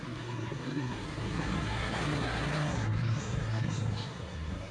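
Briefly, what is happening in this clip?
A motor vehicle passing on a nearby road.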